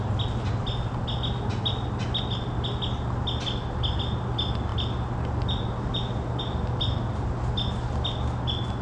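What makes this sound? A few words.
chirping animal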